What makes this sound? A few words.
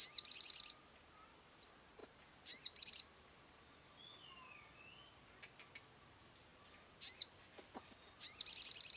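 sunbird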